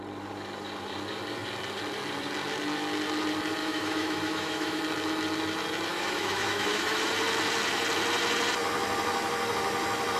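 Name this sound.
stand mixer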